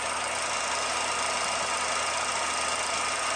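Steady mechanical whir and hiss of a 16mm film projector running, unchanging throughout, with a few faint steady tones in it.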